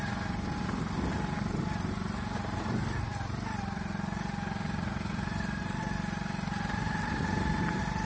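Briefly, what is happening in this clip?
Small motorbike engine running steadily at cruising speed under two riders, with a low rumble over the microphone.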